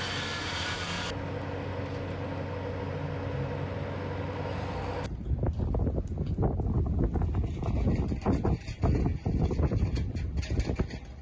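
Steady outdoor engine and traffic noise with a low hum. About five and a half seconds in it gives way to uneven low buffeting and thumps over street noise, typical of wind and handling on a handheld microphone.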